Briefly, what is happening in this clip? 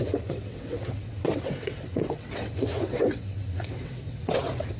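A shovel digging into a pile of mulch in a pickup truck bed and dumping it into a wheelbarrow: about half a dozen separate scrapes and knocks of the blade against the bed, with soft thuds of mulch landing in the barrow.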